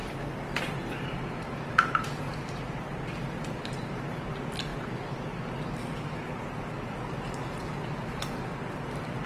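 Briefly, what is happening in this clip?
Close-miked chewing and mouth sounds of a person eating, with scattered sharp clicks over a steady low hum.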